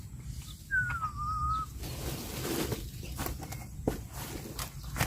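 A faint bird call about a second in: one whistled note that falls and then levels off. In the second half come a few scuffs and taps of footsteps on loose dirt.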